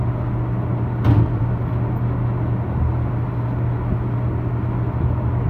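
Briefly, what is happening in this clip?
Steady low hum of an underground subway station and tunnel.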